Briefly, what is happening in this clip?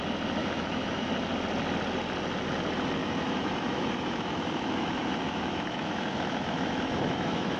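Kubota RX-306E mini excavator's diesel engine idling steadily.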